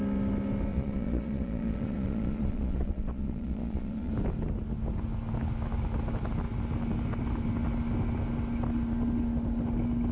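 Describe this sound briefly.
A 75 hp two-stroke outboard motor, freshly fitted with new reed valves, running in gear at low speed.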